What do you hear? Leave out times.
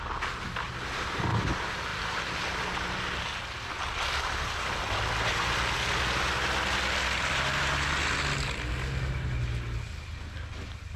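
SUV engines working under load on a muddy track, rising in two long surges, with a broad rushing noise of tyres and water over them.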